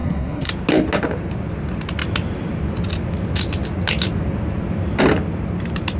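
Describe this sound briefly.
Small paring knife cutting slices off a beetroot held in the hand.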